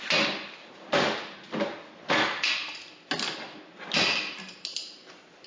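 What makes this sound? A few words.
workbench parts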